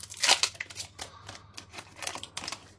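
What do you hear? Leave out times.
Foil Pokémon TCG booster pack being torn open.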